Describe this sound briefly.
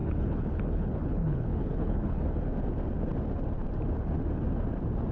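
Motorcycle riding at steady speed, heard from a helmet-mounted microphone: a steady, loud rush of wind and road noise with the engine running underneath.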